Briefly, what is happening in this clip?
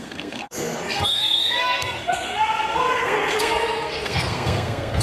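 Basketball game in a gymnasium: a ball bouncing on the hardwood court amid shouting from players and spectators, echoing in the large hall.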